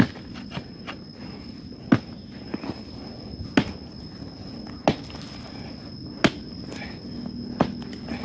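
A digging tool chopping into the hard-packed earth of a termite mound, six sharp strikes about one and a half seconds apart.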